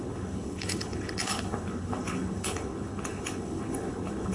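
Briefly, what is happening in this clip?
A few faint, scattered clicks and taps of a metal valve inspection cover being handled and fitted back onto a Suzuki DR650 cylinder head, over a low steady hum.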